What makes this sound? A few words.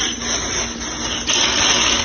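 crunching rice and coins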